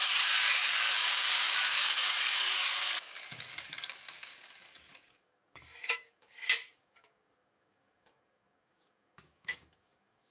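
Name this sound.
power tool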